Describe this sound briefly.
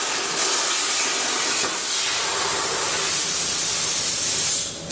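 Air plasma torch of a CNC plasma table, powered by a Hypertherm Powermax 85, cutting metal plate: a loud, steady hiss of the arc.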